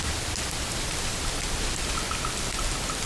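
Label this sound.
wind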